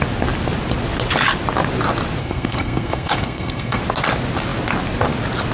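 Hands handling paper and stationery on a journal page: irregular light taps, crisp ticks and short paper rustles, with a couple of sharper ticks past the middle.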